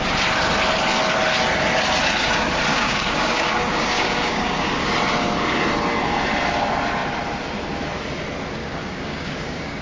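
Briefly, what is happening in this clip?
MH-65 Dolphin helicopter passing close.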